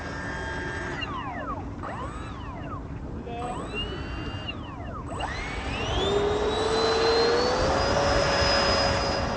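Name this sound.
ducted fan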